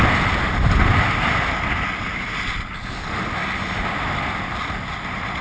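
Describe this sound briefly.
Snowboard sliding and scraping over packed snow on a downhill run, with wind buffeting a helmet-mounted camera's microphone. The hiss rises and falls in loudness.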